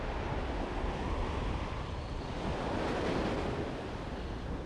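Surf washing onto the beach, a wave swelling to its loudest about three seconds in and then easing off, with wind buffeting the microphone.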